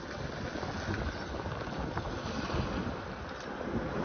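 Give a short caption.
Diesel engine of an articulated lorry running as the truck manoeuvres slowly, with wind buffeting the microphone.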